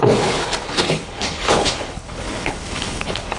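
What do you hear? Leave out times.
A wooden drawer pushed and pulled in its cabinet opening.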